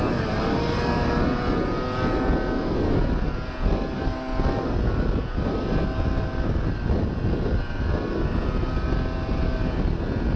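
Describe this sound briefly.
Snowmobile engine running as the sled is ridden along a trail. Its pitch rises and falls again and again as the throttle is worked.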